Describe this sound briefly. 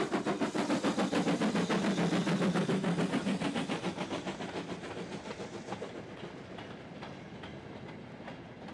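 BR Standard 9F 2-10-0 steam locomotive working hard uphill with a goods train, its exhaust beats coming fast and evenly.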